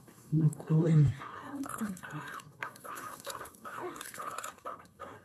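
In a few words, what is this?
guinea pig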